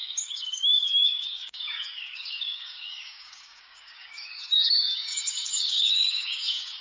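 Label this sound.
bird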